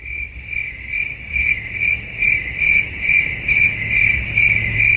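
Crickets chirping faintly in a steady, even rhythm of about two chirps a second.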